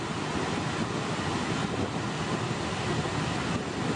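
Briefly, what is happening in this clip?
Steady rush of air around a Schweizer 2-33 training glider's cockpit in engineless flight, heard as loud wind noise on the microphone.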